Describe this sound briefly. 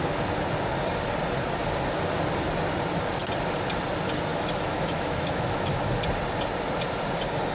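Steady road and engine noise heard from inside a moving car's cabin.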